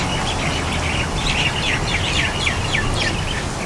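A bird chirping faintly: a quick run of short, high, falling notes that stops about a second before the end, over a low room hum.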